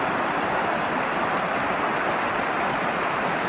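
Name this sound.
cricket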